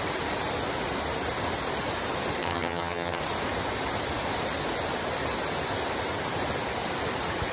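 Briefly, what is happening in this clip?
Night insects calling over a steady hiss.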